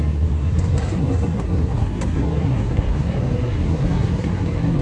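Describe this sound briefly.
Steady low rumble of wind on the microphone and the car running along the track, from a moving family roller coaster car.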